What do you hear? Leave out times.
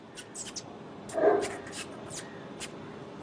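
Large Bully Kutta mastiff-type dog barking.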